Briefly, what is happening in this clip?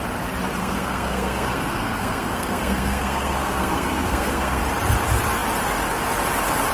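Engine of an armoured military off-road vehicle running at low speed, with a steady rushing noise and a low uneven rumble as it drives over rough gravel ground.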